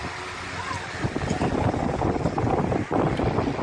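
Air from an electric pedestal fan buffeting the phone's microphone: a rough rumbling wind noise that grows louder about a second in.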